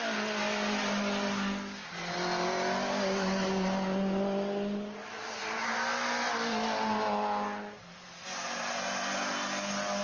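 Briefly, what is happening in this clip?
Hillclimb race car's engine at full throttle up the course.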